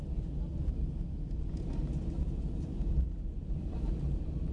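Airbus A319 airliner's cabin noise beside the wing: a loud, steady low rumble of engines and undercarriage as the aircraft rolls along the ground.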